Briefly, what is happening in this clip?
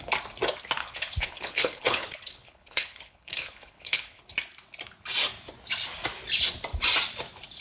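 Soap-lathered hands rubbing, wringing and squeezing together.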